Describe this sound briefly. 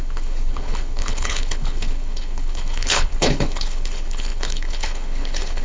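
Foil trading-card pack crinkling and tearing open in gloved hands.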